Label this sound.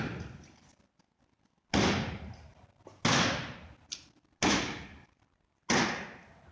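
bag impact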